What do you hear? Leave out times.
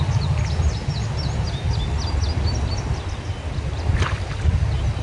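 Low, fluttering rumble of wind on the microphone.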